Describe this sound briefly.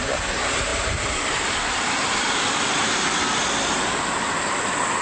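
A steady chorus of cicadas buzzing in the trees, a continuous high shrill that shifts slightly in strength a few times.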